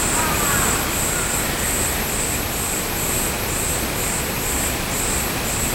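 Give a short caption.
Robust cicada (minmin-zemi) singing.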